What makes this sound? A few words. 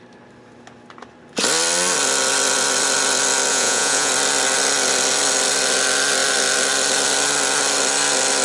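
nitro engine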